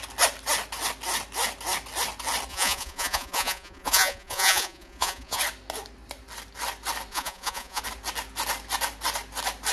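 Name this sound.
strainer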